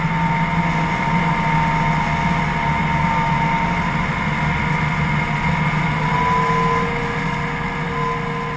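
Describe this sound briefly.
Case IH combine harvesters and a grain-cart tractor running while harvesting wheat: a steady engine drone with a whine that wavers slightly in pitch.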